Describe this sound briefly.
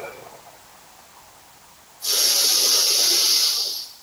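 A man's slow, deep breathing, faint and close to a clip-on microphone.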